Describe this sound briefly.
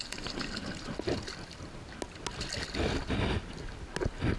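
A hooked sea robin thrashing at the water's surface as it is grabbed by hand: water sloshing and splashing, with several sharp splashes.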